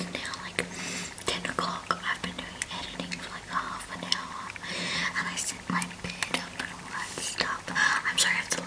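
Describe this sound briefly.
Whispered speech, breathy with sharp hissing consonants, over a steady low hum, with scattered light clicks.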